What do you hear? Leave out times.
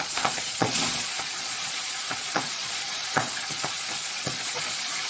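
Pieces of boal catfish head frying in hot mustard oil in a steel wok: a steady sizzle with scattered pops and spatters as more pieces go into the pan.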